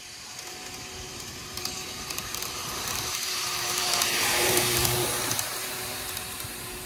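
KATO N-gauge model of a JR Shikoku train running past on its track: the whir of the small motor and the rattle of wheels on rail, with a steady hum. It grows louder, peaks about four and a half seconds in as the train passes close, then fades as it moves away.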